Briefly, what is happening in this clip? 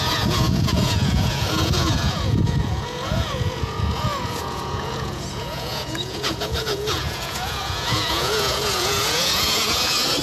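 Homemade PVC RC dump truck driving over a dry dirt track and grass: its motor runs under load while dry stalks and twigs crackle under the tyres.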